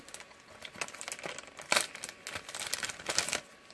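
Plastic accessories packet being opened and handled: irregular crinkling and crackling of thin plastic, with the sharpest crackle about two seconds in.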